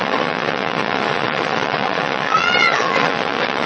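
Steady background hiss, with one short high-pitched call about two and a half seconds in that rises and then falls in pitch over about half a second.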